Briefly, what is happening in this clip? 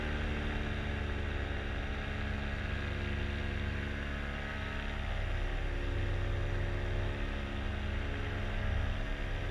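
Paramotor engine and propeller running steadily in flight, its pitch slowly rising and falling as the throttle changes, over a low rumble.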